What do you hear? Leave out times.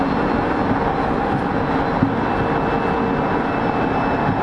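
Tobu 30000 series electric train running at speed, heard from inside the car: a steady rumble of wheels on rail with a few light knocks, over several steady high whine tones from the traction motors and drive.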